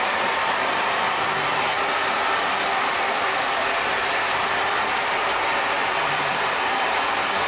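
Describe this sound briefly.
Handheld hair dryer running steadily, blowing a constant rush of air through wet hair as it is dried.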